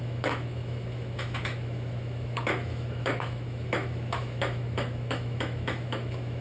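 Table-tennis ball clicking off paddles and the table in an irregular practice rally, a few hits a second. A steady low hum runs underneath.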